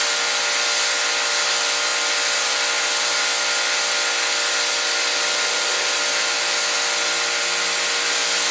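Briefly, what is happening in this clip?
Spray wand driving a fan of water onto a fabric pillow, a continuous loud hiss of spray with the steady hum of the machine's pump motor underneath.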